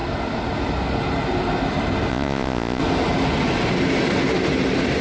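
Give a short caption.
ICE S high-speed test train pulling away and running toward the listener, its electric drive whining upward in pitch as it gathers speed.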